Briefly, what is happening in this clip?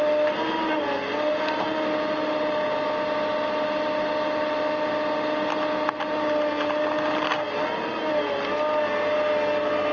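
Cat M316D wheeled excavator's diesel engine and hydraulics running steadily under load, a held droning tone that dips briefly in pitch a few times as the boom and head are worked. A couple of light ticks come in the later part.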